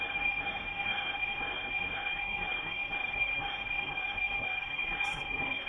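NOAA-19 weather-satellite APT signal received on a WebSDR in FM mode: a steady high whistle with a faint ticking beat about twice a second, the familiar 'tick-tock' of the satellite's image transmission.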